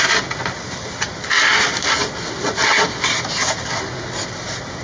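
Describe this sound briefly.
Hands sliding and handling a paper comic book on a sheet of paper: soft rubbing and brushing of paper in short strokes.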